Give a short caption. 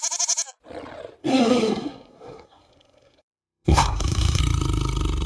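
Giraffes tearing at and chewing leafy branches, a crackling rustle.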